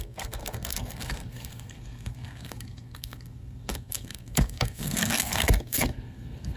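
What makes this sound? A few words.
shrink wrap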